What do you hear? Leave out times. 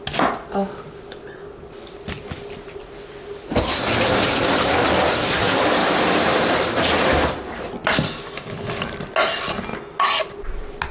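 Chef's knife slicing onion on a wooden cutting board.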